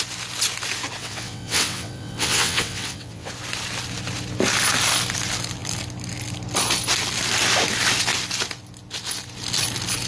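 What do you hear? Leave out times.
Bubble wrap and plastic packing bags crinkling and rustling in irregular bursts as they are pulled out of a cardboard box by hand, with metal bolts and washers clinking inside a plastic bag.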